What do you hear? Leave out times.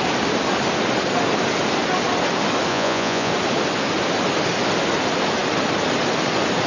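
A loud, steady hiss over an outdoor soccer match recording, unchanging throughout, with faint distant shouts from players now and then.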